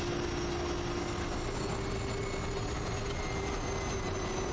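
Quest Kodiak's turboprop engine and propeller running at low taxi power: a steady drone with a constant hum.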